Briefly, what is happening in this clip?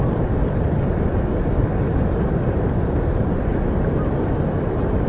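Gentle ocean surf.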